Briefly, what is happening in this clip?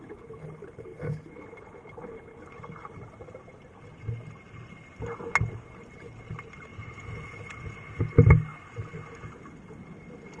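Underwater sound heard through a camera's waterproof housing.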